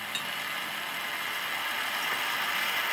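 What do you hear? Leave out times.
Mr. Coffee steam espresso maker brewing: coffee trickles from the portafilter into a ceramic mug over a steady low hum.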